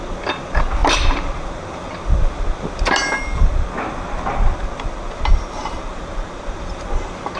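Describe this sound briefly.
Scattered sharp metallic clinks and knocks, steel on steel, about a dozen spread unevenly, as a hot bar is worked under a fly press and the tooling and tongs are handled on the press bed.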